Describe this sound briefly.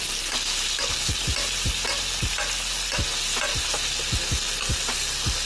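Chicken breasts frying in melted butter in a skillet, a steady sizzle.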